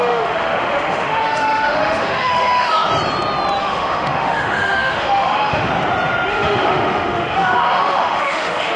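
Arena crowd of many voices shouting and chanting at once, a steady din. Near the end one voice rises above it with a long shout that falls slightly in pitch.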